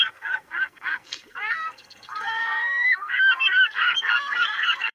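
A run of short honking animal calls, about three a second, then many overlapping calls. They stop suddenly a little after four and a half seconds in, leaving a faint steady low hum.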